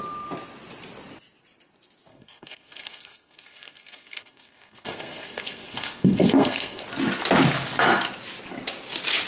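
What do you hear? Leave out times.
Kitchen work sounds: crinkling, clinks of pans and utensils, and knocks on the counter, coming in irregular stretches broken by two silent gaps.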